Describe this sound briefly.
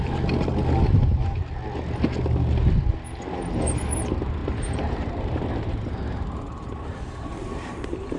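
Mountain bike riding fast over a dirt singletrack, heard from the handlebar: a continuous rough rumble of tyres and rattling frame and components.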